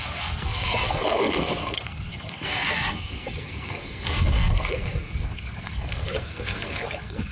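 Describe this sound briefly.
A hooked bass splashing in the water as it is reeled in to the side of the boat.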